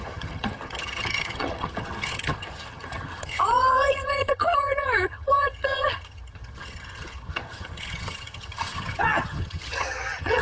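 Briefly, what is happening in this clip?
A mountain bike coasting closer, its freewheel hub ticking and its tyres rolling and knocking over grass and onto a log skinny.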